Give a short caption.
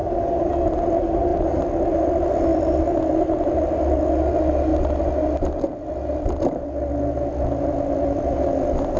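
Steady wind rumble on the microphone mixed with tyre and street-traffic noise from a bicycle riding through city traffic.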